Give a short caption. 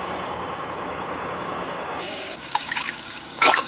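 Muddy ditch water trickling and sloshing, with a steady high-pitched whine underneath.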